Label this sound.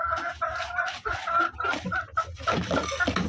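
chicken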